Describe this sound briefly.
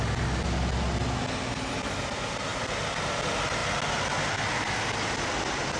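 A line of semi-truck tractors passing one after another on a wet road: diesel engines running low and tyres hissing on the wet asphalt.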